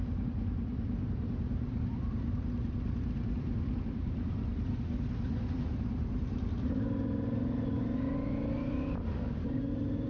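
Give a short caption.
Motorcycles riding past in a column, engines running in a steady drone.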